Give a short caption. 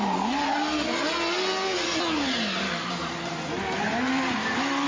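A Formula SAE race car's engine is revving up and down, its pitch rising and falling repeatedly as the car accelerates and brakes through a cone course. Tyres squeal under it.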